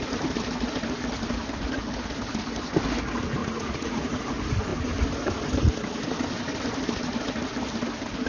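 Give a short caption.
Steady rush of shallow running water, unbroken throughout.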